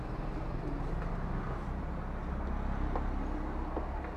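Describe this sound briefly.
Steady low street background hum with birds calling, and a few light clicks as a screwdriver works on the motorcycle's plastic cockpit parts.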